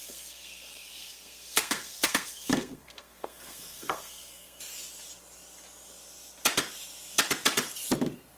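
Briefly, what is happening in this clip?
Pneumatic upholstery staple gun firing staples into a wooden chair frame: sharp shots in quick clusters of two to four, with a couple of short stretches of air hiss between them.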